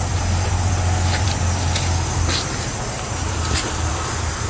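Steady chorus of forest insects over a low, steady rumble, with a few sharp clicks scattered through it.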